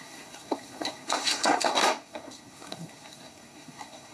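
Plastic clicks and knocks as a dog noses at the sliding drawers of a Nina Ottosson Dog Casino puzzle toy: several in the first two seconds, the sharpest knock about two seconds in.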